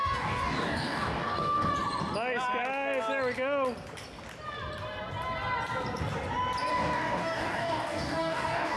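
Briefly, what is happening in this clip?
Basketball game in a large gym: a ball dribbling and bouncing on the hardwood court amid shouting voices, all echoing in the hall.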